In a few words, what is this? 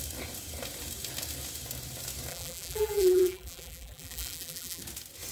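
frying food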